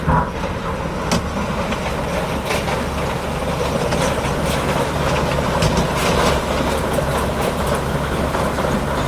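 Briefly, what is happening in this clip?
Komatsu D65P bulldozer's diesel engine running steadily, with a few sharp clanks.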